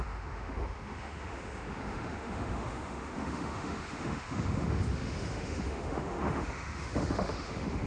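Wind buffeting the microphone: a low, uneven rumble that swells and drops in gusts.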